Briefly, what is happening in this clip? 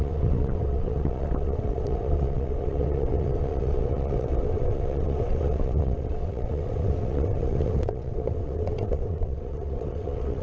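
Steady wind rush on the microphone and road rumble of a racing bicycle riding at speed, with a few faint clicks.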